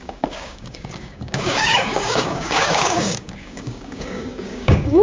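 Zipper of a suitcase being pulled open with a long rasping sound, in two pulls about one and a half seconds in.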